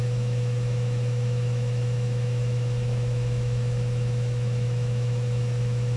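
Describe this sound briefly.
A steady low hum with a faint higher tone above it, unchanging throughout.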